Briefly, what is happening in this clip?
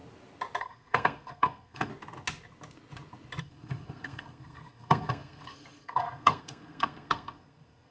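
Screwdriver clicking and scraping as small screws are backed out of a cassette deck's metal chassis.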